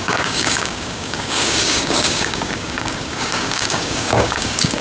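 Tibetan terrier chewing and pawing at a plush toy: faint, scattered rustles and clicks, with one louder knock a little after four seconds in.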